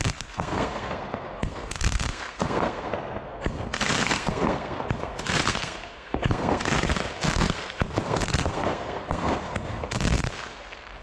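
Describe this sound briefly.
Consumer fireworks, the Lidl 'Discovery', firing a long run of shots.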